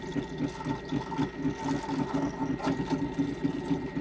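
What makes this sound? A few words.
electric drill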